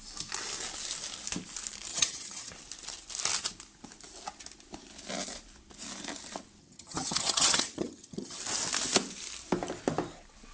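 Plastic shrink-wrap film being torn and peeled off a box, crinkling irregularly as it is pulled away.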